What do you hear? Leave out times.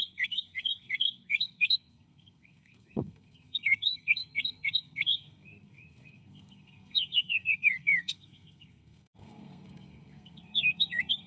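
Common iora (cipoh) singing.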